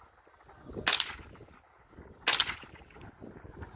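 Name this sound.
rifle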